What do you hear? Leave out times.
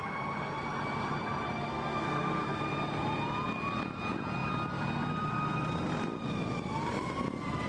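Fire engine siren: a short pulsing blast.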